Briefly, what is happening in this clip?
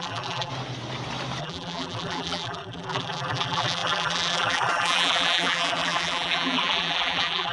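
Sea water sloshing and splashing with waves and wind, rising and falling in surges.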